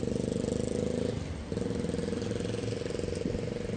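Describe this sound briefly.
Street traffic.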